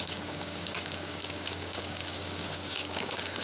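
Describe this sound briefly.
Doll box packaging crinkling, rustling and tearing in the hands as a doll is worked free of its box.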